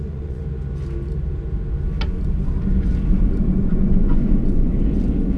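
Low, steady rumbling drone, the kind of ominous sound-design tone used in a horror scene, swelling in loudness from about two seconds in.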